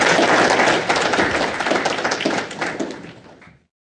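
Audience applauding, a dense patter of many hands clapping that dies down and is cut off abruptly near the end.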